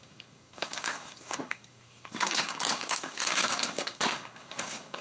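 Plastic food bag crinkling on a dog's head as the dog moves about, in two bouts of rustling: a short one about half a second in, then a louder, longer one from about two seconds in.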